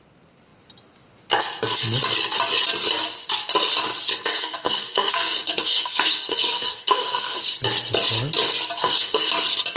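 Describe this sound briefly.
A spoon stirring soaked mung beans and salt in a stainless steel pressure cooker, scraping and clinking against the metal bottom.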